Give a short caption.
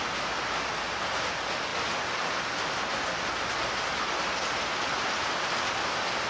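Steady, even rushing noise of air, as from a shop fan running, with no knocks or tones standing out.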